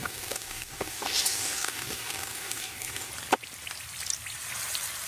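Sizzling and crackling with scattered pops from molten green material bubbling over heat, one sharper pop about three and a half seconds in; it fades out near the end.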